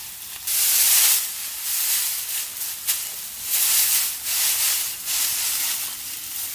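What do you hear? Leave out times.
Dry harvested rice stalks rustling as a sheaf is gathered and bound by hand, in uneven bursts.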